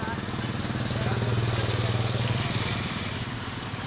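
Engine of a passing motor vehicle, with a low pulsing hum that grows louder to a peak about two seconds in and then fades away.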